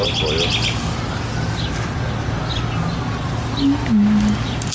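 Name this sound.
bird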